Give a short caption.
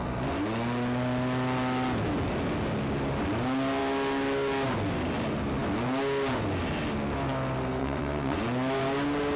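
The motor and propeller of a radio-controlled Ben Buckle Great News model aeroplane, heard close up from a wing-mounted camera.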